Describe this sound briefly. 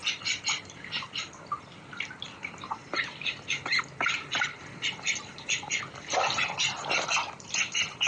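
Domestic ducks splashing and dabbling in shallow muddy water, their bills rapidly slurping and clicking at the surface. It comes in busy bouts.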